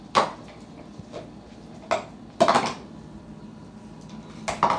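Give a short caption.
Blue plastic bowl knocked and pushed across a vinyl floor by a Schnauzer puppy, making a series of irregular clattering knocks.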